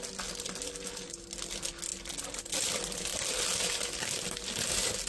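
Paper and plastic packaging from a cross-stitch kit crinkling as it is handled. It is quiet at first, then louder crinkling starts about halfway through, with a sharp crackle near the end.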